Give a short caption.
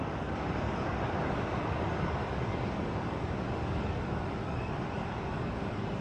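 Jet airliner engines, a steady rushing noise that grows gradually louder.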